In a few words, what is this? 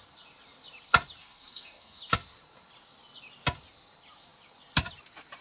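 tool strikes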